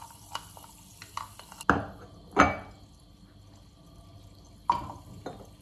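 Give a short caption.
Wooden stirring sticks clinking and knocking against drinking glasses of sparkling water with fruit and mint, with liquid sloshing.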